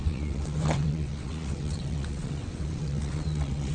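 Backyard ambience: a steady low hum with faint bird chirps, and one brief click about a second in.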